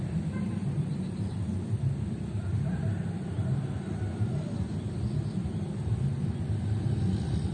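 Steady low rumbling background noise with a fluttering level.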